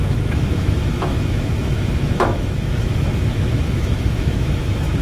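A few scattered light clicks and taps from hands and tools handling parts on the underside of a tankless water heater, the sharpest about two seconds in and another near the end, over a steady low hum.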